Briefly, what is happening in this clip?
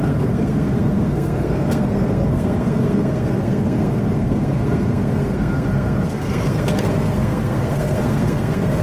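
Steady cabin noise of an Airbus A220-300 in flight, a loud, even rumble of its engines and airflow with a faint steady whine above it. A few light clicks from magazine pages being turned.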